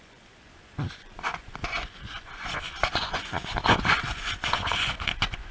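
Dry leaves and brush rustling and crunching in irregular bursts, starting about a second in.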